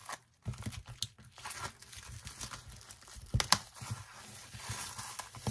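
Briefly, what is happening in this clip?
Plastic shrink wrap being picked at, torn and peeled off an album, crinkling, with scattered sharp taps and clicks as it is handled.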